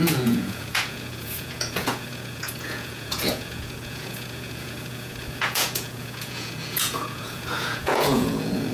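Sharp slaps and claps of hands striking each other and the body while signing, scattered irregularly, with the loudest about two-thirds of the way through and near the end. Brief wordless voice sounds come at the start and near the end.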